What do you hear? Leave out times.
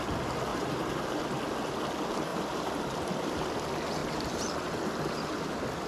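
Mountain stream running over rocks, a steady rush of water.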